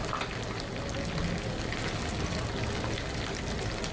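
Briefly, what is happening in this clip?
Marinated boneless chicken 65 pieces deep-frying in hot oil in a kadhai.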